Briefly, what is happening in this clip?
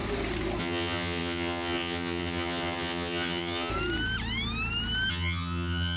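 Mini silage baler-wrapper running, its motor-driven drive giving a steady low hum with a wavering tone as the bale turns and takes on stretch film.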